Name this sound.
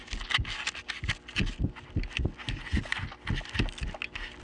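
footsteps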